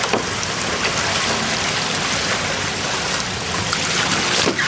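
Shallow water splashing and small waves lapping around people wading to push a plastic sit-on-top kayak off the shore, with steady wind on the microphone. A short knock comes about a third of a second in and another near the end.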